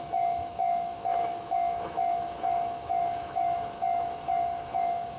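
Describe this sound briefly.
KTR001 'Tango Explorer' diesel express railcar approaching with a low rumble that builds up. Late on it sounds its horn at a whistle sign for an unguarded level crossing: a loud horn chord whose pitch drops slightly as it passes.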